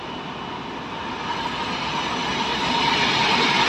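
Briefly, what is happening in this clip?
Diesel locomotive approaching along the track.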